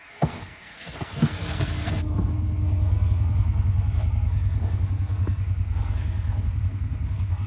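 Side-by-side UTV engine running with a steady low rumble that comes up about one and a half seconds in and holds, preceded by a couple of short knocks.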